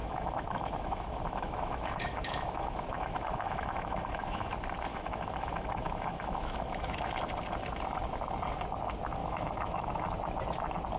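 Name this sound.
boiling soup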